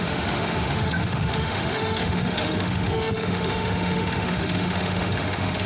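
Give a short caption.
Diesel engines of Hitachi hydraulic excavators and an idling dump truck running together in a steady, heavy drone, with a few faint knocks.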